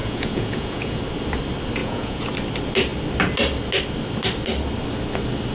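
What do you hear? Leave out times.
Small sharp metal clicks as a screwdriver and pin are worked against the internals of a SRAM Force 22 DoubleTap shifter: a few faint ticks.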